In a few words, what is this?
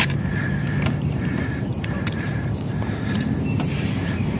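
fish handling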